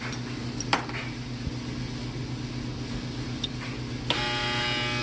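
A few light clicks of small metal parts being handled on a bench, then about four seconds in a steady electric buzzing hum starts abruptly and holds an even pitch.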